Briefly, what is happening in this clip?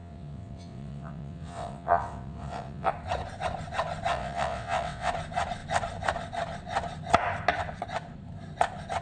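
Kitchen knife dicing ají pepper on a cutting board. It starts with spaced cuts.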